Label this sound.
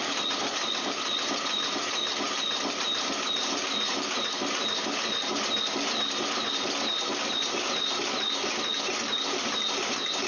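punching press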